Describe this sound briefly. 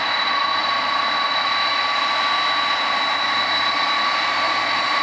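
The General Electric CF6-50 turbofans of a McDonnell Douglas MD-10 (converted DC-10-30) freighter at taxi power: a steady jet whine with two high steady tones over the engine rush.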